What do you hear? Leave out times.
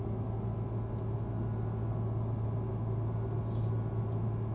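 Steady cabin drone of an Airbus A330-300 in flight, heard at a window seat beside the wing: a loud, low, even hum from its Rolls-Royce Trent 700 engines and the airflow, with a few faint ticks.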